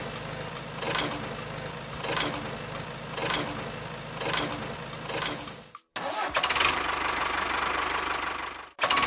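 Small motors of a homemade model excavator running with a steady, engine-like hum and a sharp knock about once a second. The sound drops out briefly twice.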